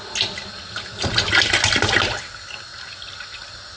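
Milk pouring from a plastic gallon jug into a steel pot already part-filled with milk and rice, loudest for about a second in the middle, with a short knock shortly after the start.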